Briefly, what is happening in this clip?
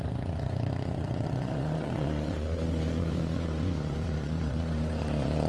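Small ATV (quad bike) engine running as it rides along, its pitch rising and falling with the throttle.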